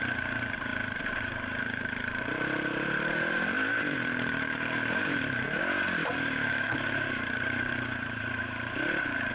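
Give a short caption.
Dirt bike engine rising and falling in pitch over and over as the throttle is worked along a rough bush track, with a steady high whine running under it.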